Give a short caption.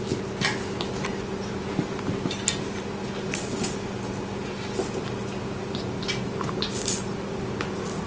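Scattered light clicks, taps and scratchy rustles of a kitten playing, pawing at a toy hanging from a wooden A-frame scratcher.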